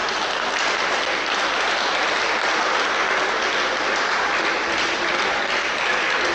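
Crowd applauding: a dense, steady patter of many hands clapping that eases slightly near the end.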